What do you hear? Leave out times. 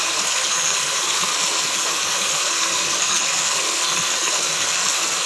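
Chicken korma with freshly added yogurt and cream sizzling steadily in the pot as it is stirred, an even hiss with faint crackle.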